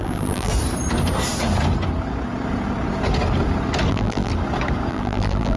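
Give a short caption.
Mack LR front-load garbage truck working bins.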